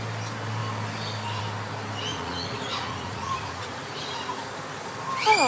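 Male Eclectus parrot giving faint short chirps, then, about five seconds in, one loud call whose pitch dips down and comes back up.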